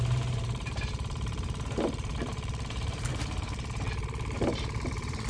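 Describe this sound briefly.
A small motor runs with a steady mechanical hum. It drives a miniature model juicing machine.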